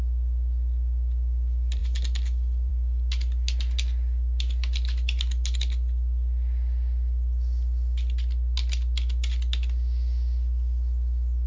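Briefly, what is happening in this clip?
Typing on a computer keyboard: several short bursts of key clicks with pauses between them, over a steady low hum.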